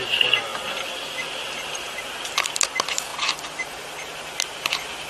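Inside a car slowing to a stop: a cluster of sharp clicks and knocks in the cabin a little under halfway through, then one louder click about a second and a half later and two faint ones after it, over low steady cabin noise.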